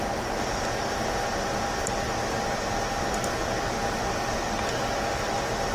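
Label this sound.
microphone hiss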